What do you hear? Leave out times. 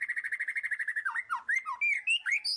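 White-rumped shama (murai batu) singing: loud, varied phrases of quick whistled notes and buzzy trills.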